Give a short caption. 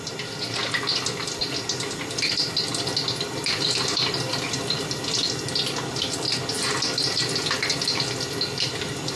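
Thai fish cakes deep-frying in hot vegetable oil in a wok: a steady sizzle with many small crackles as more patties go into the oil.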